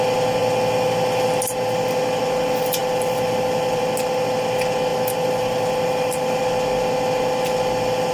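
A steady hum, with a few faint clicks and soft squishing as white pomelo segments are pulled apart by hand.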